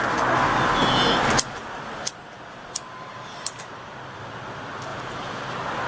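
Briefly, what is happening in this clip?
Street traffic noise.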